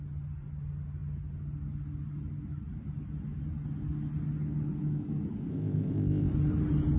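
Twin-engine turboprop plane on its takeoff roll: a steady propeller drone that grows louder as it nears, with a high turbine whine joining about six seconds in.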